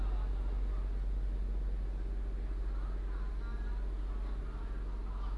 Bisha Fishing Port, Keelung City - Walking in the marina
Walking in the marina
Keelung City, Taiwan, 2 August